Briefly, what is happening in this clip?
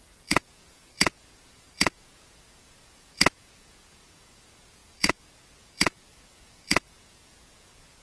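Computer mouse clicks.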